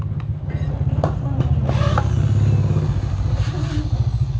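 Corded electric drill running as it bores into a thick slab of wood, over a steady low pulsing rumble.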